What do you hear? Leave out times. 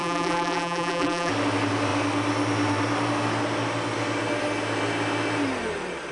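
Two Hoover Turbopower upright vacuum cleaners, a U2716 Boost (not on boost) and a U2798, switched on together and running steadily with a motor hum and whine.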